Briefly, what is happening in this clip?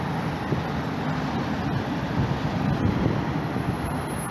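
A long electric freight train passing close by, hauled and pushed by ÖBB Taurus electric locomotives: a steady rumble and clatter of steel wheels on the rails from the rolling wagons.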